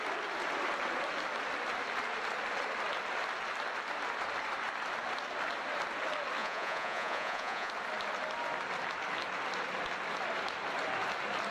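Audience applauding steadily, an unbroken round of clapping.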